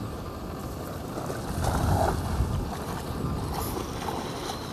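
Wind rumbling on the microphone over light water splashing, as a nylon cast net is thrown and lands on shallow water and a man wades through it.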